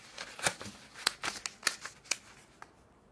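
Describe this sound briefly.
A sheet of origami paper being folded and creased flat against a tabletop: a run of short, crisp paper crackles and taps.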